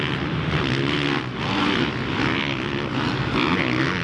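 Dirt bike engines racing on a motocross track, their revs rising and falling again and again as the riders shift and work the throttle.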